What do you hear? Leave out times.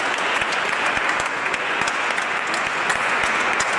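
Audience applauding.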